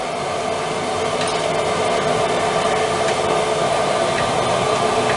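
Automatic cat litter box's motor turning its rotating drum: a steady whirring hum that slowly grows a little louder.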